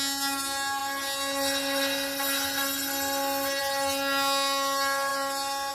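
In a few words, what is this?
spindle motor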